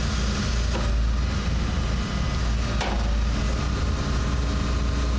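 Hitachi ZX225 hydraulic excavator's diesel engine running steadily under load as the boom and arm are worked, with two short metallic knocks about one and three seconds in.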